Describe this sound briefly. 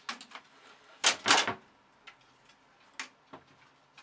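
A cat's claws scratching and paws batting at the front of a computer tower near its DVD drive.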